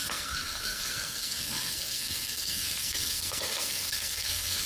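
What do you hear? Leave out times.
African catfish shallow-frying in hot oil in a steel kadai, sizzling steadily, with a few sharp clicks.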